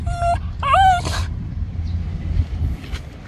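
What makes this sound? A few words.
dog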